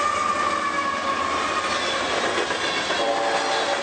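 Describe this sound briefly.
An EMD SD40-2 diesel locomotive with a 16-cylinder 645 engine approaches at speed, its low engine rumble and a steady high whine growing louder.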